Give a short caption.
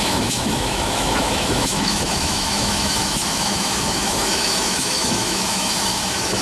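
Steam-hauled train behind GWR small Prairie tank engine 5521 rolling slowly along the line, heard from an open carriage window: a steady rumble and rattle of wheels on the rails.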